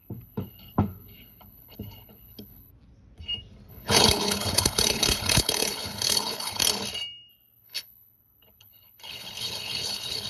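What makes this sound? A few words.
drill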